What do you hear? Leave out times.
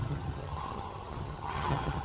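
A man breathing hard through pursed lips while doing push-ups close to the microphone.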